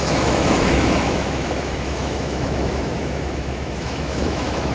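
Small waves breaking and washing up onto a sandy beach. The surf swells louder about half a second in, then settles into a steady wash.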